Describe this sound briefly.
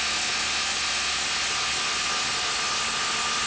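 Milwaukee brushless cordless impact driver running continuously under load, hammering a 6-inch lag screw down into a wood stump.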